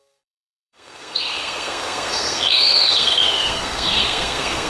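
Outdoor ambience with birds chirping, starting after about a second of silence. About halfway in, one call rises quickly and then slides slowly down in pitch.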